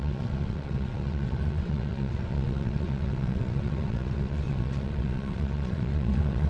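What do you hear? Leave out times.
Steady low rumble of a moving train heard from inside the carriage, its wheels running on the track.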